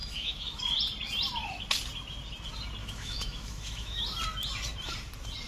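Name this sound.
cow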